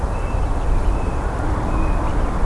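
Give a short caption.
Outdoor ambience: a steady low rumble like wind on the microphone, with faint, scattered bird chirps.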